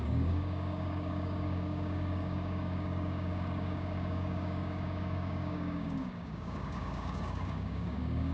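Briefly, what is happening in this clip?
New Holland LT185.B skid steer loader's diesel engine running and working.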